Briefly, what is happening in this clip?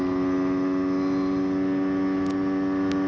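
YX 160cc single-cylinder four-stroke pit bike engine accelerating flat out on a top-speed run.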